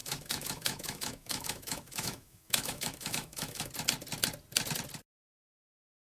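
Typewriter keys being struck in a fast, uneven run of clicks, with a brief pause about halfway through, stopping abruptly a little after five seconds.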